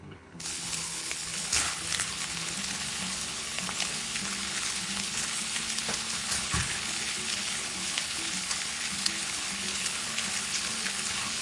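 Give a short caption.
Cabbage, carrot and celery sizzling as they are stir-fried in a frying pan, with a spatula tossing them and now and then knocking on the pan.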